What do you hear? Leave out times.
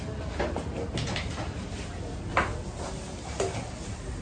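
A steel ladle clinking and scraping against a steel bowl and tin cans as lentil curry is spooned into the cans.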